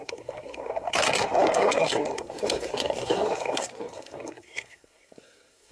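Cloth scraping and rustling against the microphone of a camera held under a jersey, with sharp clicks and one loud knock about half a second in. It dies away near the end.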